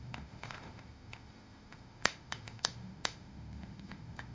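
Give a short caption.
Prairie dog chewing small dry pellets: faint, irregular crunchy clicks, with a few sharper cracks standing out.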